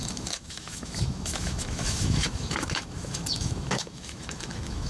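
Fingers handling and picking at a packaged steelbook case: light crackling of plastic with a few sharp clicks, three of them standing out.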